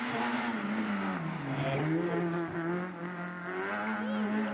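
Fiat Cinquecento rally car's engine revving hard through a corner. Its pitch drops about one and a half seconds in, then climbs again, with short tyre squeals over it.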